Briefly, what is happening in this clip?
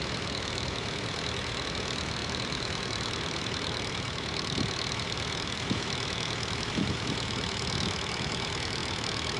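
Vintage grey Ferguson tractor's engine running steadily under load while pulling a mounted plough, coming closer and a little louder.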